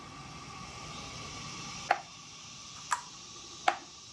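Three sharp clicks, about a second apart, from the plastic and metal parts of a 1999 Nissan Maxima EGR valve being fitted together by hand as its shaft is lined up. A steady low hiss runs underneath.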